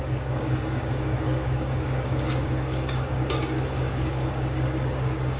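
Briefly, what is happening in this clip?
Silicone spatula rubbing grape pulp through a stainless steel mesh sieve held over a glass bowl, with a few faint clicks of the sieve against the glass, over a steady low hum.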